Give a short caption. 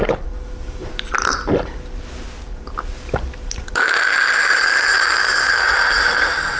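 Clinks and knocks of a glass soju bottle, shot glass and dishes on a table.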